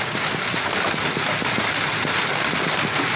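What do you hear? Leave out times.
Steady rain pattering on a translucent plastic roof.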